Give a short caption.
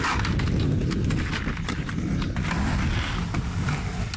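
Skateboard wheels rolling on pavement, broken up by many sharp clacks and knocks of the board hitting the ground in pops and landings.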